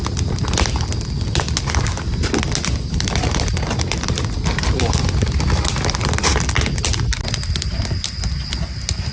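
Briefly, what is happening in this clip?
Crackling wood fire: a steady run of small irregular pops and snaps over a low rumble.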